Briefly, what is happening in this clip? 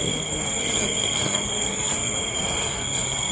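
Night insect chorus: crickets trilling steadily in several unbroken high tones.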